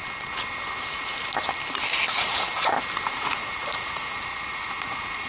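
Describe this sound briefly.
African porcupine moving off through vegetation.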